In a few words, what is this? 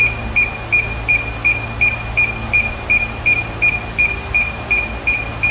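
drone remote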